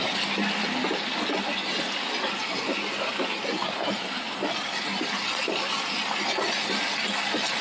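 Potato and green bean stir-fry sizzling in a pan with a little water just added, stirred with a wooden spatula that scrapes and knocks against the pan at irregular intervals, one sharper knock about two-thirds of the way through.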